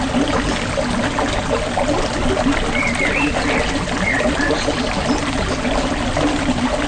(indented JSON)
{
  "title": "Veuvey-sur-Ouche, France - Veuvey mill",
  "date": "2017-06-15 12:44:00",
  "description": "In the Veuvey mill, water is flowing quietly. It's a sunny and pleasant day near this small river.",
  "latitude": "47.19",
  "longitude": "4.71",
  "altitude": "318",
  "timezone": "Europe/Paris"
}